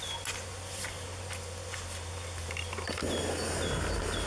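Steel blade of a Malý Sokol flat cutter (a Fokin-type hand hoe) scraping and chopping through soil and grass roots: a few sharp scrapes, growing into denser scraping about halfway through. A short high chirp repeats about twice a second over a steady low hum.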